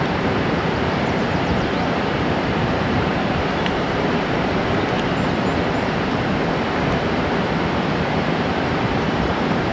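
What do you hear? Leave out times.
Steady rush of water pouring over a dam spillway and churning in the channel below.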